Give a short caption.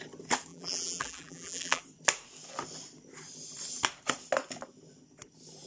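Scattered sharp taps and knocks with brief soft rustling, from a shark hand puppet being moved about and bumping objects on a wooden tabletop.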